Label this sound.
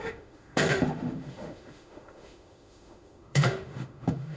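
cooking pot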